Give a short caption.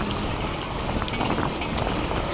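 A vehicle engine running steadily, a low even hum over outdoor background noise.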